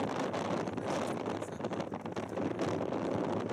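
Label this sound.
wind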